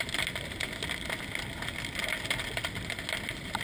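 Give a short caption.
Underwater sound picked up through a camera's waterproof housing: a steady muffled hiss with many irregular sharp clicks and crackles.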